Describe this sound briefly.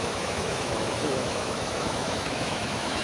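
Rough sea surf churning and washing, a steady rushing noise with no distinct crashes.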